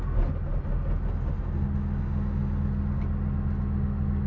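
A Jayco Greyhawk Class C motorhome idling with a steady low hum, which grows stronger about two seconds in. There is a single knock about half a second in.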